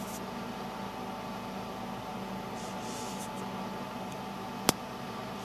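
Steady background hum and hiss with faint rustles now and then, and one sharp click about four and a half seconds in.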